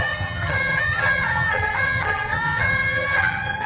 Traditional temple festival parade, Traffic Sound
Zoom H4n+Rode NT4 ( soundmap 20120625-36 )